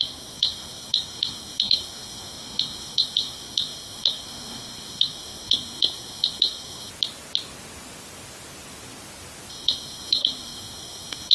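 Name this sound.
Geiger counter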